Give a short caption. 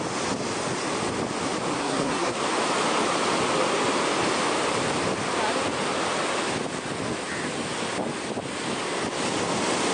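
Ocean surf: waves breaking and washing in as a steady rush, with wind buffeting the microphone.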